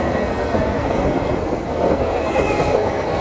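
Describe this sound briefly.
Freight train of loaded DODX flatcars passing at speed close by: a steady rumble and clatter of wheels on the rails.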